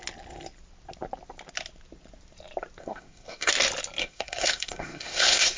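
Close-miked mouth sounds of drinking: faint swallows and wet clicks. A few short, louder noisy bursts come about four and five and a half seconds in.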